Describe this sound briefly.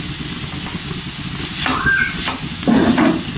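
Chopped vegetables sizzling faintly in oil in a frying pan.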